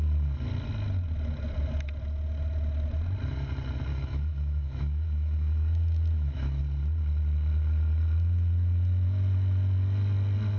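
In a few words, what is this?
dirt bike engine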